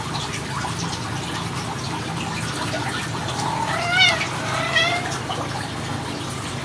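A Ragdoll cat meowing twice, two short meows about a second apart, each rising then falling in pitch. Under them is a steady low hiss with faint ticks.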